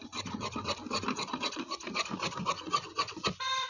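Tailor's scissors snipping through cotton dress fabric in a quick, irregular run of short, faint cuts along a chalk line. A brief tone sounds near the end.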